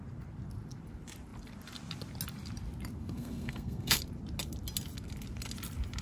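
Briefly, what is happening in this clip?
Cats chewing and crunching food: a scatter of small sharp clicks and crunches throughout, over a steady low rumble.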